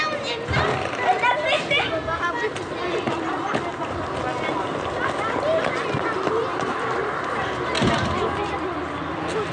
Le Bourg, Champsecret, France - Arrivée à lécole
It's school time, children pull suitcases on wheels, take balloons. The first moments in school are made of games.